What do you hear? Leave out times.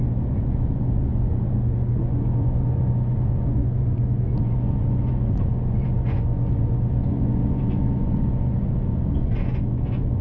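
City bus running along the road, heard from inside the cabin: a steady low engine and drivetrain drone with road noise, and scattered light clicks and rattles.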